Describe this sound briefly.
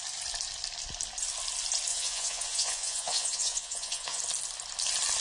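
Marinated prawns deep-frying in hot oil in a cast-iron kadai.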